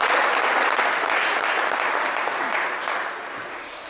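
Applause from many hands clapping, thinning out and dying away about three and a half seconds in.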